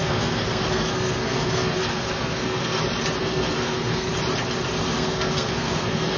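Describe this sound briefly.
Black pepper threshing machine running steadily under load, its motor and threshing drum making a continuous hum with a steady mid-pitched tone.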